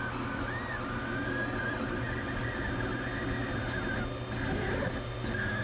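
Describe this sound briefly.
Anycubic Kossel delta 3D printer printing: its stepper motors whine in pitches that keep rising and falling as the arms move the print head, over a steady low hum.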